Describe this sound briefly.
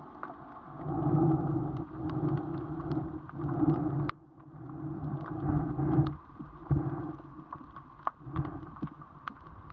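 Muffled rumbling water noise picked up by an action camera in an underwater housing, with scattered small clicks.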